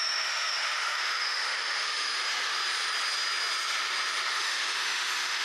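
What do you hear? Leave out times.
Temco Super Pinto jet trainer's turbojet running steadily at taxi power.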